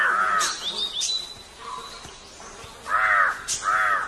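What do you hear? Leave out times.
Crows cawing.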